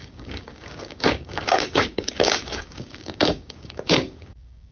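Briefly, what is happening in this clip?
Slime squeezed and pressed by hand, giving sharp pops and crackles as air pockets burst.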